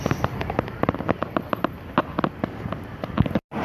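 Irregular sharp clicks and taps, several a second: footsteps and handling noise from a phone carried by hand while walking across a paved lot. The sound drops out briefly near the end.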